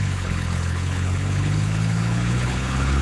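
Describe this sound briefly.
Turbocharged Chevrolet Cobalt SS engine with a ZFR turbocharger, heard at the turbo, driven under acceleration.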